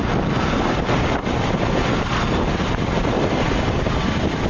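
Wind rushing over the microphone with steady road and engine noise from a moving motorcycle.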